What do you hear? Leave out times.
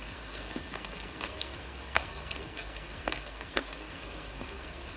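Two people eating submarine sandwiches: faint chewing and bites into soft bread rolls, with a few scattered sharp little clicks.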